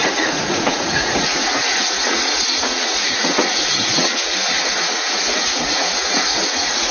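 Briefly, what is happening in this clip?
Steam locomotive running, heard from its footplate: a steady hiss of steam with the wheels clattering over the rails.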